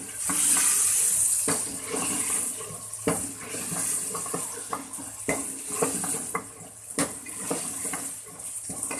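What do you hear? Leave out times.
A metal ladle stirring chicken and vegetables in an aluminium pot, knocking and scraping against its sides, while the food sizzles in the hot oil, the hiss swelling in bursts as it is turned over.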